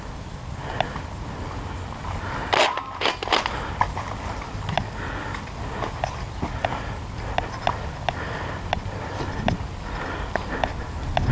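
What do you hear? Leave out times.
Foam blaster firing.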